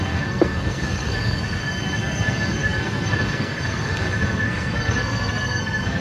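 Freight train of tank cars rolling slowly past: a steady low rumble of steel wheels on rail with a steady high-pitched wheel squeal, and one short knock just under half a second in.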